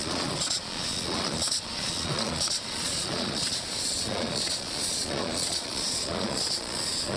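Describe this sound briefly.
Stand-up pouch (four-side-seal) bag making machine running: a steady mechanical clatter and hiss that repeats in a regular cycle as it seals and punches the pouches.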